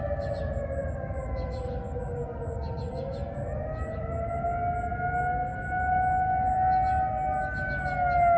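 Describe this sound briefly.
Several outdoor warning sirens from neighbouring towns sounding at once in a routine siren test, a mix of steady alert tones and wailing attack signals overlapping, their pitches gliding slowly up and down.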